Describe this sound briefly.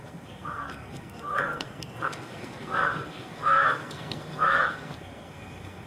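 Crow cawing.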